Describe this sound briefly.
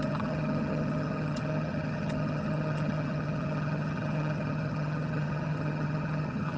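Piper PA-46-350P Malibu Mirage's turbocharged six-cylinder Lycoming piston engine and propeller droning steadily, heard inside the cockpit during the climb after takeoff.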